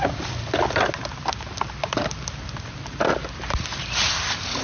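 Footsteps through grass and dry leaves, with irregular rustles and clicks and one sharp click about three and a half seconds in.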